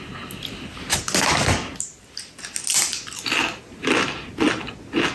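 A person biting into and chewing crunchy Doritos tortilla chips. There is a bite about one and a half seconds in, then steady crunching chews about twice a second.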